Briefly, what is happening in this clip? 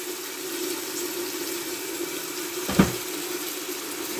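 Onions, garlic, spices and diced tomato frying gently in a clay tagine: a faint sizzle over a steady low hum.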